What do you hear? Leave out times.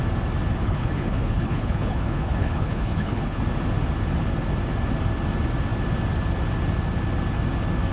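Helicopter in flight heard from inside the cabin: the steady, loud drone of the engine and rotor, with a thin high whine held over it.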